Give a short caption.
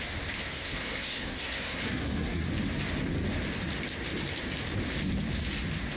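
Heavy thunderstorm rain pouring steadily, with several low rolls of thunder rumbling through it.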